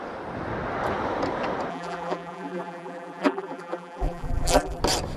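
Screwdriver scraping and turning a screw in a side-mirror mount on a car door. About four seconds in, the sound gets louder, with a low rumble and a run of sharp clicks and knocks as the mirror and screws are handled.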